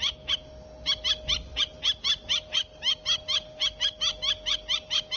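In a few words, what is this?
kestrel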